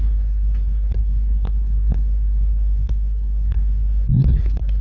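Steady low electrical hum, with a few faint computer mouse clicks and one short, loud thump about four seconds in.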